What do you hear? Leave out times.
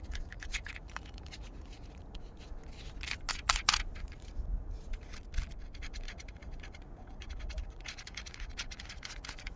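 Irregular clicks, rattles and scrapes of a plastic Toystar Spy-R toy airsoft revolver being handled and worked in the hand, some coming in quick clusters, over a steady low rumble.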